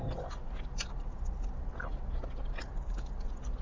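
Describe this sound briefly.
Fried chicken being bitten and chewed, the crispy breading giving irregular crunching clicks.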